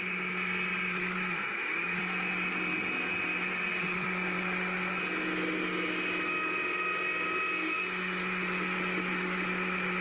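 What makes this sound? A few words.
chainsaw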